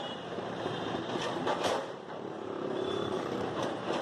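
Backhoe loader's diesel engine running under load as its bucket scrapes at and breaks up concrete steps, with several sharp knocks and crunches of concrete.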